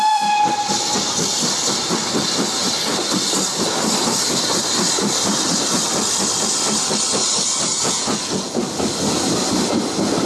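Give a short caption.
BR Standard 4 2-6-4T steam tank locomotive passing with its train.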